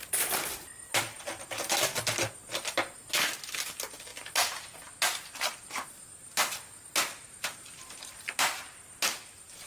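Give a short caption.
A machete or chopping knife striking and splitting a green bamboo pole.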